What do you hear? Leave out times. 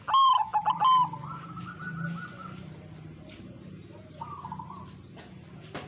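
Zebra doves (perkutut) calling.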